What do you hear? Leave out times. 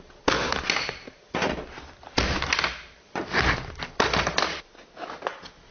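Clear waterproof plastic tackle box being handled.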